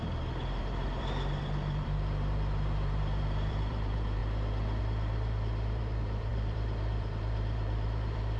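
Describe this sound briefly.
A 1984 Peterbilt 362 cabover semi-truck engine pulling a flatbed trailer, with a steady low drone.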